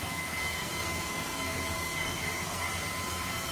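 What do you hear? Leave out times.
Stone-cutting machine running with a steady mechanical noise and several constant high whining tones over a low hum.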